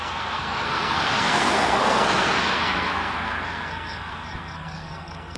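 Airbus A320 jet airliner taxiing past, the rushing noise of its engines swelling to a peak about two seconds in and then fading. Crickets chirp steadily in the second half.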